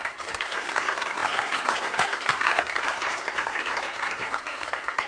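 Audience applauding: many hands clapping together at a steady level, starting just after a brief hush.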